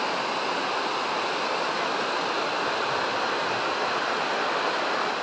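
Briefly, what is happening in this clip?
Steady rushing of river rapids, white water running over rocks, even throughout.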